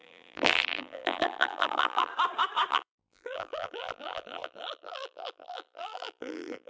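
A sudden loud hissing burst, then a quick run of short pitched pulses. After a brief break, a dog barks over and over in short, quick barks.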